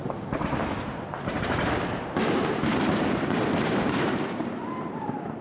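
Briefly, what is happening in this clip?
Fireworks going off in a continuous rumble of overlapping bangs and crackling.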